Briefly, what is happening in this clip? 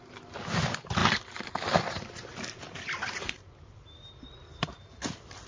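Fibrous wild banana stem sheaths being ripped and stripped off by hand.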